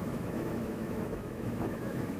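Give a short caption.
Volvo S40 driving at low speed, its engine and road noise heard from inside the cabin as a steady low hum.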